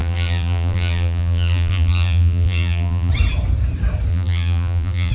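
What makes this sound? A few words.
bird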